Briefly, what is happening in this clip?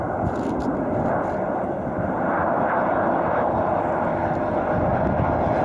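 Boeing 757-232 airliner on final approach, its twin Pratt & Whitney PW2037 turbofans growing louder as it nears.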